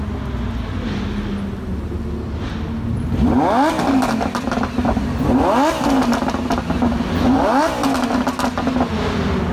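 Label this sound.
car engine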